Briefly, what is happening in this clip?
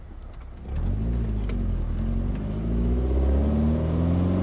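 The 1.6-litre twin-cam four-cylinder engine of a 1972 Alfa Romeo Spider Duetto under way, heard from the open cockpit with wind buffeting the microphone.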